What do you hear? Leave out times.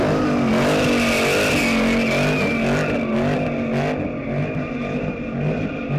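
Dodge muscle cars doing donuts: the engine revs up and down in repeated surges while the tyres screech and spin.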